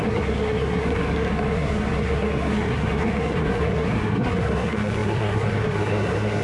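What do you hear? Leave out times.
Narrowboat's diesel engine running steadily at low revs.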